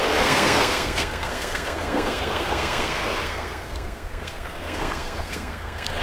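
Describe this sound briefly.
Small Gulf waves lapping and washing up on a sandy beach, in two gentle swells.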